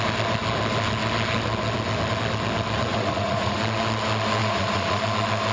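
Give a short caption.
Multirotor drone's electric motors and propellers humming steadily in flight, heard close from the onboard camera, with small shifts in pitch.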